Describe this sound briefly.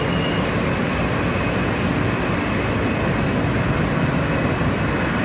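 R160 subway train running, a steady rumble of motors and wheels on rails that does not let up.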